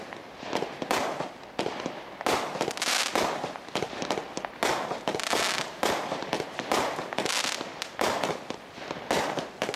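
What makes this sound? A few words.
fireworks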